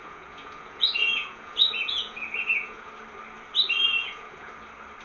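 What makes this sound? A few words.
lorikeet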